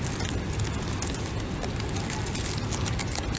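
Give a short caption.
Beaver kit chewing leafy greens close to the microphone.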